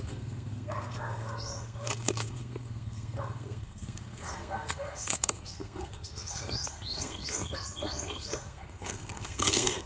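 Young calf nuzzling and eating banana from a cloth bag tied to a tree: rustling and crinkling with scattered clicks and mouth sounds, loudest in two rustles near the end. A short run of high chirps comes about two-thirds of the way through.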